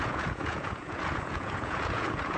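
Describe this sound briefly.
Wind and road noise heard from inside a vehicle moving at highway speed with its side window open.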